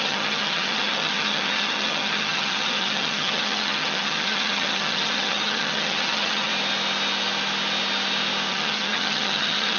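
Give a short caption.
Metal lathe running and turning a bar of aluminium stock, a steady drone with a low hum that starts abruptly at a cut.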